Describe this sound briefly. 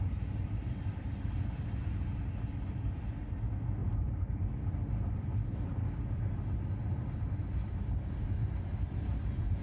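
Steady low rumble of road and engine noise inside a moving car at speed.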